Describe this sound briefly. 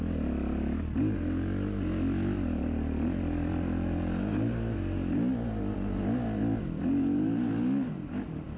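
Dirt bike engine ridden off-road under constantly changing throttle, its pitch rising and falling over and over.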